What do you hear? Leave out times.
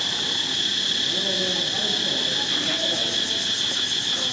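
Steady, continuous high-pitched drone of a forest insect chorus.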